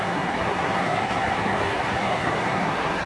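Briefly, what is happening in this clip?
A fire engine's pump runs with a steady rushing noise while hoses spray water onto a burning car.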